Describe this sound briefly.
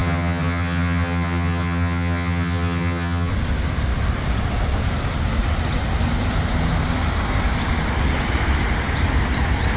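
Steady city street traffic.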